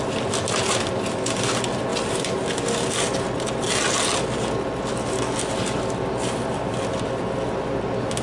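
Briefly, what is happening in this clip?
Hands pressing and working loose orchid potting mix of peat, perlite and charcoal into a pot.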